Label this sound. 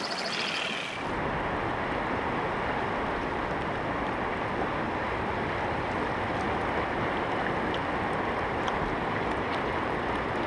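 river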